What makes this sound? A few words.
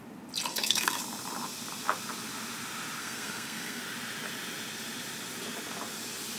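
sparkling water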